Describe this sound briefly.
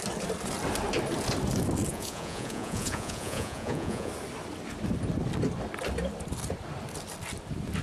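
Wind on the microphone and water moving around an open boat, with scattered knocks and scrapes as halibut are filleted with a knife and handled on the boat's metal fish-cleaning table.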